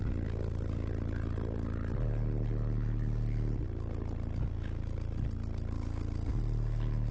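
Car-audio subwoofers in a bandpass enclosure playing deep sustained bass notes that step to a new pitch every second or so, with a buzzing rattle riding on top.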